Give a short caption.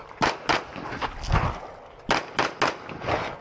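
Semi-automatic pistol fired in rapid pairs and strings during a practical-shooting stage run, dozens of shots in all.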